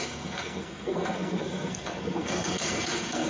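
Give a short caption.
Hitachi hydraulic excavator's diesel engine running steadily.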